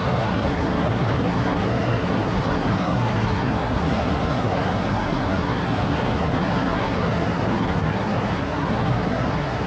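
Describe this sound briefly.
Steady roar of heavy ocean surf from a big swell, with wind on the microphone.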